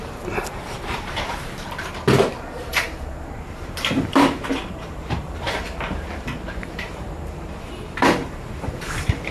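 A handful of short knocks and clunks, about five spread over ten seconds, the sharpest about halfway through, over a low room background.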